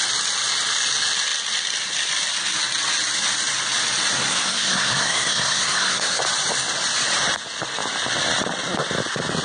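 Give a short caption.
Ferrorama toy electric trains with D-51 steam-locomotive models running on plastic track: a steady rattling whir of small motors and wheels going over the rails.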